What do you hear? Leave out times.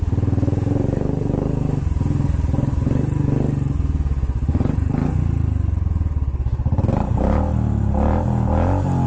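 Royal Enfield Bullet single-cylinder motorcycle engine running.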